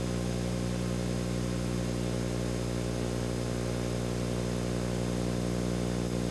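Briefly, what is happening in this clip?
Steady, unchanging mechanical hum with many even overtones over a faint hiss.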